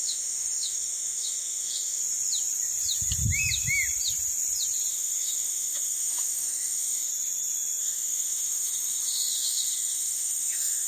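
Steady high-pitched insect drone, with a bird repeating short descending chirps about twice a second through the first half. There is a dull thump about three and a half seconds in.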